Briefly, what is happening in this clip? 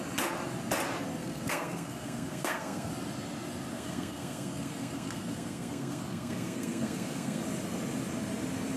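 Sharp metallic knocks and clatters on a large steel drum holding live crabs as its conical steel lid is put on and settled, over a steady rushing noise.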